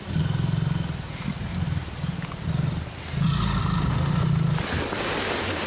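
Mountain gorilla giving a run of low rumbling calls, five or so back to back. From about three and a half seconds in there is also a soft rustle of leaves.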